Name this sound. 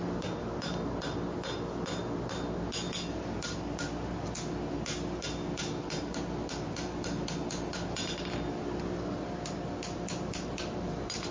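hammer on anvil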